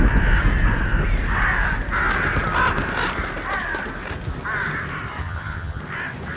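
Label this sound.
crow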